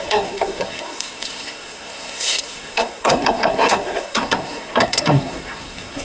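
Hand tools clinking and knocking on metal under a van's front suspension, in three short clusters of sharp clicks, some with a brief metallic ring.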